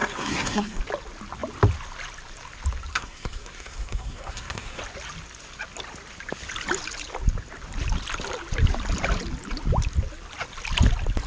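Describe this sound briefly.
Kayak paddle strokes splashing in the water with knocks close to the microphone, under a heavy rain.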